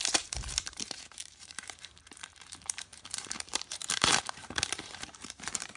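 A baseball card pack's foil wrapper being torn open and crinkled by hand, a run of crackling rips with a louder burst about four seconds in.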